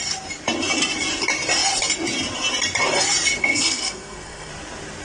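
Metal perforated skimmer stirring salt into water in a metal karahi, scraping and clinking against the pan for about four seconds before stopping.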